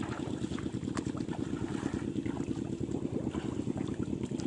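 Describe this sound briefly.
A steady low rumble, like a motor or wind on the microphone, runs throughout, with scattered short splashes and knocks from wading through shallow muddy water.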